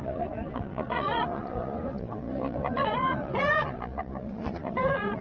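Roosters calling: several short pitched calls, the loudest about three and a half seconds in, over people talking.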